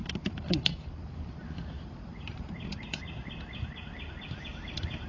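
A few sharp plastic clicks as a suction-cup phone mount is handled on the windshield, then a bird outside repeating a short high chirp about four to five times a second.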